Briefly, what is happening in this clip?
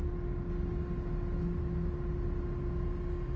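Steady machinery hum holding one constant pitch, over a heavy low rumble of wind on the microphone.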